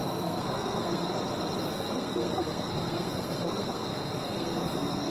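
Steady chorus of crickets, a continuous high trill with a fine, even pulse.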